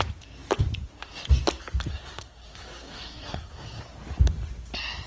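Footsteps of a person walking: irregular dull thumps, some with sharp clicks, mixed with knocks from a handheld phone being jostled.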